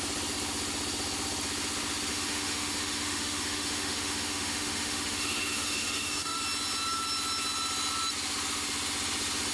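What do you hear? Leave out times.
Vertical band saw running steadily as it rips teak boards.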